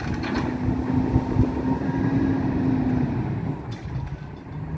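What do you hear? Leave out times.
Diesel engine of a Mack LEU garbage truck running at raised revs to drive the hydraulics of its Heil Curotto-Can arm as it dumps and cycles.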